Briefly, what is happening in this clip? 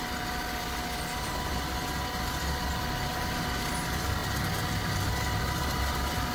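Wood lathe running steadily as lacquer is applied to a spinning charpai leg: the motor gives a constant whine over a low rumble.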